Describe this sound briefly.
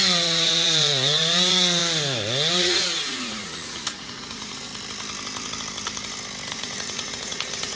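Chainsaw idling.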